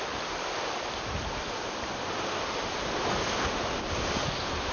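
Sea surf washing and breaking against a rocky shoreline, with wind buffeting the microphone in gusts.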